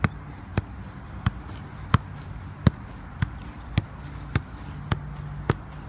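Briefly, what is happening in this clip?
A football being kept up off the foot.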